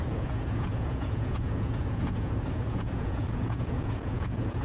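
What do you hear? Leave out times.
New Holland Hayliner 317 hay baler running while baling, with the Massey Ferguson 178 tractor's engine driving it.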